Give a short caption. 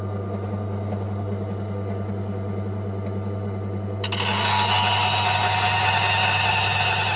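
Silca AY100 key cutting machine running with a steady motor hum.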